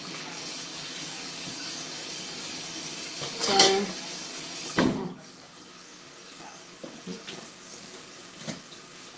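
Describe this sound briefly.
Kitchen tap running into the sink during hand dishwashing.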